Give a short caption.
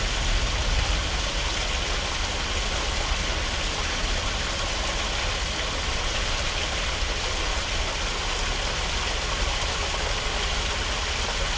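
Heavy rain falling on floodwater, a steady hiss of drops splashing on the water's surface, over a low steady rumble.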